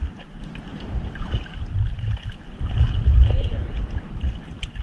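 Sea water lapping and sloshing around a floating surfboard, with irregular low rumbles of wind and water on the microphone.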